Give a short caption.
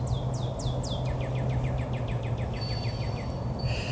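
Wild birds singing.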